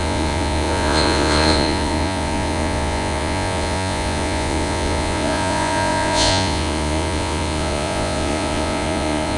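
Hydraulic pump motor of a 90-ton CNC press brake running steadily with a low hum, just started from the foot pedal after the energy-saving shutoff. Faint higher whines come and go over it.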